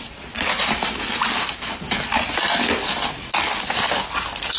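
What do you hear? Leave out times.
Shaved ice with matcha powder being crunched and chewed close to the microphone.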